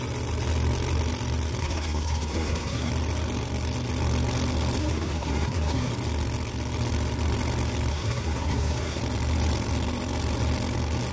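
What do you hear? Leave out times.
Two supercharged Pro Mod drag cars idling side by side: a steady, loud, low idle with no revving.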